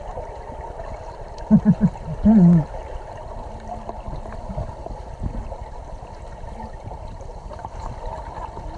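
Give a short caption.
Underwater sound picked up by a camera held below the surface: a steady muffled water hiss, with several low gurgling bursts of air bubbles rising from scuba divers.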